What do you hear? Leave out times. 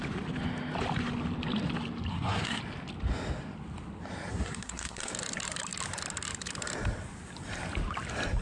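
River water splashing and sloshing as a hooked rainbow trout thrashes at the surface and is played in to a landing net.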